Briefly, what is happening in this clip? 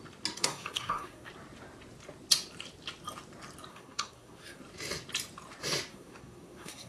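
Close-up eating sounds of rice-noodle soup: wet chewing and lip smacks.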